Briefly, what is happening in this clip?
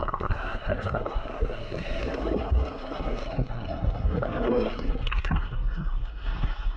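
Sea water sloshing and gurgling around a camera held at and under the surface, heard muffled from underwater, with many scattered clicks and knocks.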